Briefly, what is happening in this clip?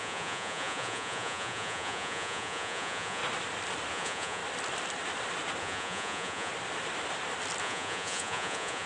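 Steady, even hiss, with a few faint clicks and taps as metal engine parts and plastic packaging are handled.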